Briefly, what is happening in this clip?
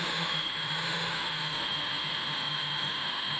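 Hexacopter's electric motors and propellers whining steadily in flight, the pitch rising and falling as the motors speed up and slow down.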